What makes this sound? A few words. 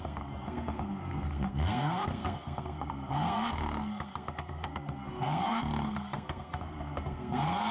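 car exhaust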